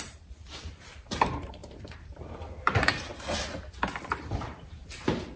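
Irregular light clicks, taps and rustles of hands working at a motorcycle's plastic dash panel around the ignition key, trying to free the panel.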